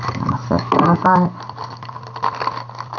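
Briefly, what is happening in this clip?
Small clear plastic zip-top bag of gemstone beads crinkling as it is opened and handled.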